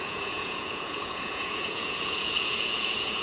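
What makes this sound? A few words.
engine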